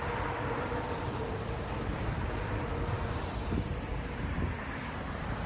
Sound effects > Vehicles
Sun Dec 21 2025 (17)
Truck passing by in highway
highway, road, car